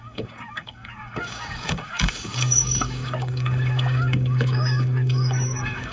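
Minn Kota electric trolling motor running with a steady low hum for about three seconds, starting a little over two seconds in. A sharp click comes just before it, and light ticks are heard throughout.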